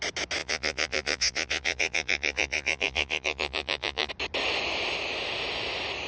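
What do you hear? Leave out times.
Spirit box, a radio that sweeps rapidly through stations, playing through a small portable speaker: continuous radio static chopped into a fast stutter as it jumps from station to station.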